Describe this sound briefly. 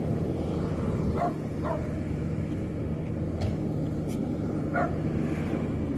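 An automated side-loader garbage truck's engine running steadily.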